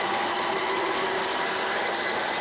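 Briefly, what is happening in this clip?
G gauge model trains running on a layout: a steady mechanical rolling noise of wheels on the track and geared drives.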